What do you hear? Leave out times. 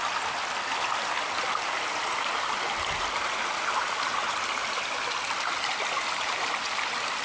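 Brook running: a steady, even rush of flowing water.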